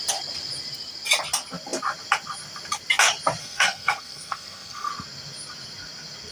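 A steel spoon clinking and scraping against a steel karai and a steel plate as kauri dumplings are dished out, a run of sharp clinks in the middle with the two loudest close together. A steady high chirring of crickets goes on behind.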